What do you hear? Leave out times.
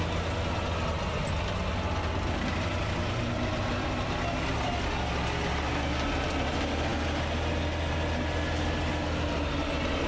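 UTB 445 DT 4x4 tractor's diesel engine running as the tractor drives along, heard from inside its cab.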